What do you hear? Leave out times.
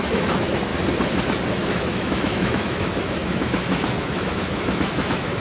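Freight train of covered hopper cars rolling steadily past, its steel wheels clicking and clattering on the rails over a continuous rumble, with frequent sharp clicks.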